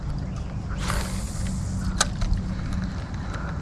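A cast with a spinning rod: a brief whoosh about a second in as the lure flies out and line pays off the reel, then a single sharp click about a second later. Under it runs a steady low rumble of wind on the microphone.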